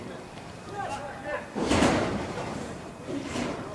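Men's voices talking briefly, with one loud thump about two seconds in.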